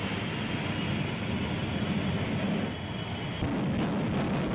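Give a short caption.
Shockwave jet truck's afterburning jet engines running at full power.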